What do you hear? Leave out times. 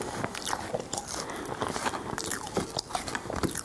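Close-miked crunching and chewing of frozen ice pieces from an Ice Box ice cup.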